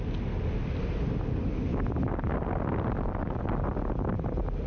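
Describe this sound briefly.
Steady wind rush over a handlebar-mounted action camera's microphone, with tyre noise from a bicycle rolling fast on pavement.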